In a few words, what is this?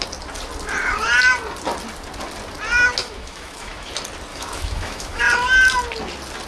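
cat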